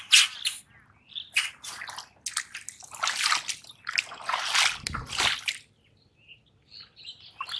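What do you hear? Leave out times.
Shallow muddy water splashing and sloshing in irregular bursts as someone wades and gropes through it with his hands for fish.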